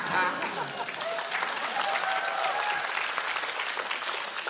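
Studio audience applauding a joke, many hands clapping at once, with some voices mixed into the clapping.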